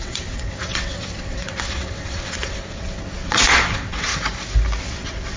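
Small paper and card doll accessories handled in a quiet room: a few faint taps and one brief, louder handling noise about three and a half seconds in.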